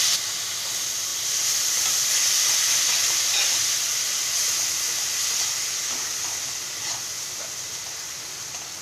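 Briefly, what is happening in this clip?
A little water poured into hot oil and fried onion-spice masala in a kadai, setting off a sudden loud hiss and sizzle.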